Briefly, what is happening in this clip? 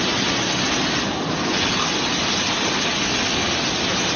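Automatic car-wash rotating brush spinning.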